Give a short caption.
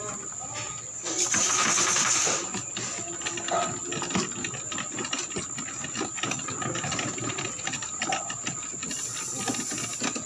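A rabbit chewing its food with rapid, steady crunching.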